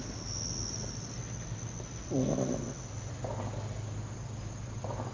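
A pile of 10-week-old beagle puppies snoring in their sleep: several short, rasping breaths a second or two apart, over a steady high insect trill.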